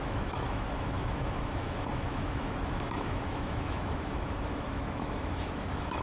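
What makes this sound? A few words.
tennis ball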